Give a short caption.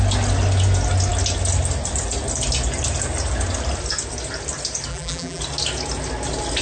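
Handheld shower head running, its spray pattering and dripping onto a small monkey's fur, a plastic stool and tiled floor and wall, with the echo of a small tiled bathroom.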